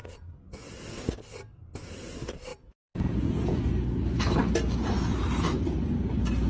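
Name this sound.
sand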